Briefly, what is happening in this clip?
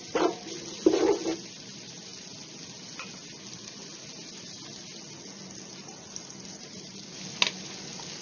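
Chopped onions sizzling in sesame oil in a nonstick frying pan.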